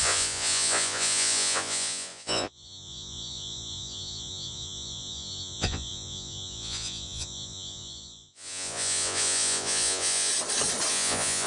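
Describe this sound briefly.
Loud, steady hissing in several stretches that start and stop abruptly.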